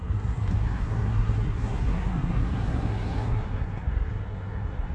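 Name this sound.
background rumble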